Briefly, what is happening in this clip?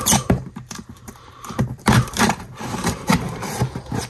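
A cardboard mailer box being cut open with a small blade: scattered clicks, taps and scrapes.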